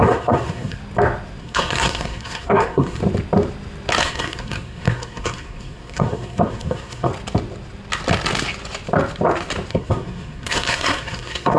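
Oracle cards being shuffled by hand: a run of sharp card snaps and clicks with a few longer sliding swishes, at about one and a half, four, eight and a half and ten and a half seconds in.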